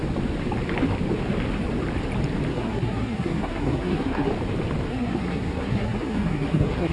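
Shallow river water flowing over its bed: a steady, muffled low rush with many small scattered ticks and pops.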